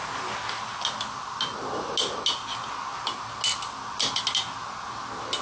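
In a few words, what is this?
clicks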